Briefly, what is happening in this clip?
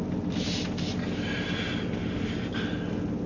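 Ram TRX's supercharged 6.2-litre V8 running steadily at low revs as the truck crawls slowly over rough dirt.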